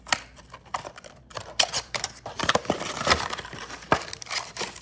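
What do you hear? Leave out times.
Hands opening a cardboard trading-card booster box and handling the foil booster packs inside: an irregular run of cardboard scrapes, taps and foil crinkles.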